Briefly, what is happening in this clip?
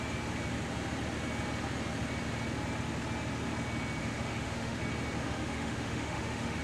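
Four-wheel-drive engine running steadily during a mud recovery.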